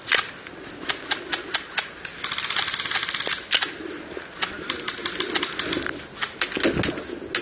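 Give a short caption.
Scattered airsoft gunfire: single sharp cracks and clicks at irregular intervals.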